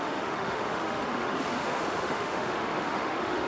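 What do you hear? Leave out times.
Steady, loud vehicle noise, an even rumble and hiss with no breaks.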